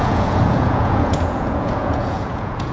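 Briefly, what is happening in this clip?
Raw sound of BMX street riding: bike tyres rolling on concrete and pavement, with a few sharp knocks and clanks as the bike hits rails, walls and the ground.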